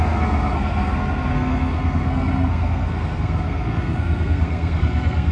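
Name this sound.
diesel train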